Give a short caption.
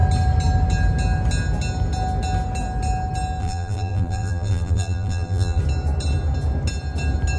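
Diesel road-switcher locomotive 216 passing slowly, its engine giving a steady low rumble. A steady high tone and a quick, even ticking sound over it.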